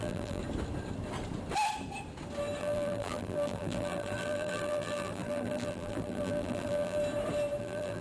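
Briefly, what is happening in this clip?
Kerr Stuart Wren-type narrow-gauge steam locomotive running along the track, heard from its footplate as a loud, steady rumble and rush.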